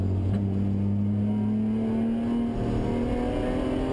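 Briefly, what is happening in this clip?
BMW E36 M3's straight-six engine heard from inside the cabin while lapping a racetrack.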